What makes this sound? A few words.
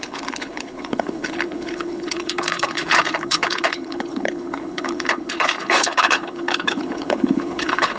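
metal objects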